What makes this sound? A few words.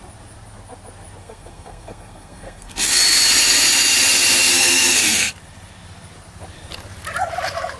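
cordless drill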